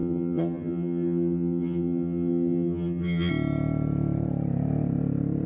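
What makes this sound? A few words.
motorcycle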